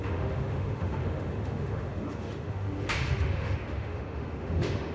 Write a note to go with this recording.
Hamburg, St.Pauli ALter Elbtunnel, a short walk downstairs, a few steps into the tunnel, then back and up with one of the larger elevators, (Sony PCM D50, Primo EM272)